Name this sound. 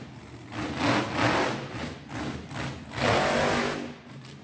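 monster truck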